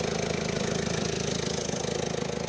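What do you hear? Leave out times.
Citroën Berlingo's four-cylinder turbodiesel engine idling steadily, heard from beside the open engine bay.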